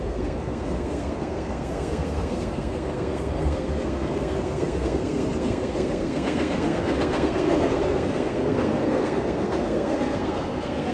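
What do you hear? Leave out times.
Double-stack intermodal freight train rolling across a steel trestle: a steady rumble and clatter of wheels on rail.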